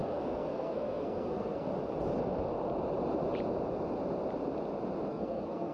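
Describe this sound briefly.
Mountain stream water pouring over a rock ledge in a small waterfall, heard close up as a steady, dense rush.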